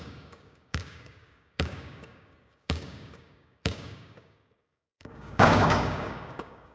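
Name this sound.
basketball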